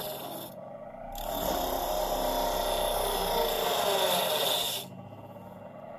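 Bench grinder wheel grinding into a piece of 2x4 wood, a harsh rasping hiss in two passes: a short one of about a second, then a longer one of about three and a half seconds. Under it the grinder's induction motor hums steadily, and near the end the motor runs on alone.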